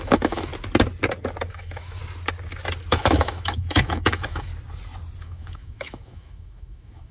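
Sharp clicks and knocks of a plastic lunch box being handled and its lid taken off, the loudest about a second in and again about four seconds in, followed by quieter scraping of a wooden spoon stirring rice noodles in the metal tray.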